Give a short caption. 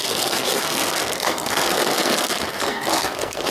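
Plastic zip-top bag crinkling as it is worked and shaken to coat strips of beef in Worcestershire sauce and dry seasoning.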